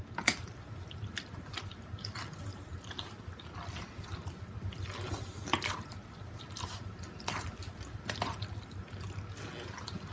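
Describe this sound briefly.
A spoon mixing macaroni salad with mayonnaise in a bowl: soft wet squelching, with irregular sharp clinks of the spoon against the bowl.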